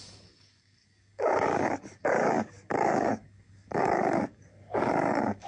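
Bulldog puppy making a run of short, rough growling grunts, about seven in a row, each about half a second long and a little under a second apart, starting after a brief quiet.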